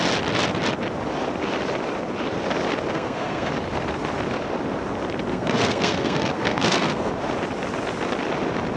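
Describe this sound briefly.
Wind rushing over the microphone of a skier-carried 360 camera during a downhill ski run, mixed with the hiss of skis sliding on snow.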